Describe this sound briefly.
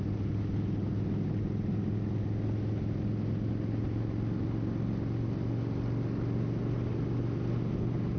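Motorcycle engine running steadily at highway cruising speed, a constant low drone mixed with wind and road noise.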